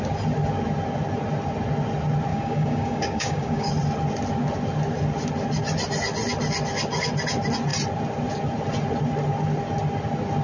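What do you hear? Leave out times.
A spatula scraping and tapping against a non-stick pan now and then as an omelette is worked in it.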